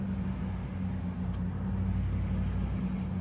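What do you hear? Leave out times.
Hummer H2's V8 engine idling, a steady low drone.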